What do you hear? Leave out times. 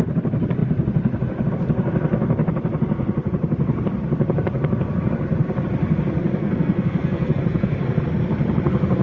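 Firefighting helicopter's rotor beating overhead in a fast, steady chop.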